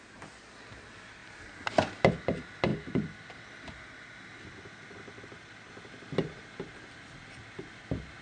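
Hard knocks and clatter of a painted statue being handled and set onto its base on a desk: a quick run of knocks about one and a half seconds in, then a few single knocks.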